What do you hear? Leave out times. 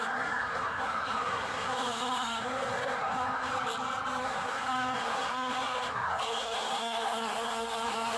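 Several fire truck and ambulance sirens wailing together, their pitches rising and falling out of step with one another. Three long, steady horn blasts cut in and stop sharply over them.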